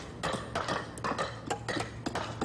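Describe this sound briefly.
Hammers driving nails into wooden boards.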